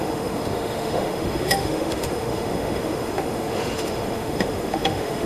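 Chopsticks and a spoon clinking and tapping against a porcelain bowl of noodle soup: scattered light clinks, some briefly ringing, the sharpest about one and a half seconds in, over a steady background hum.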